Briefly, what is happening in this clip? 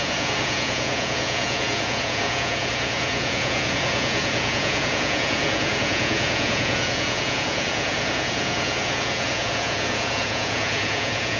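Large stationary vertical band saw running and cutting through a log as it is pushed along the table, a loud steady sawing noise.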